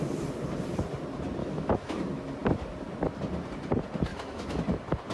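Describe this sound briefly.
Passenger train running, heard through an open carriage window.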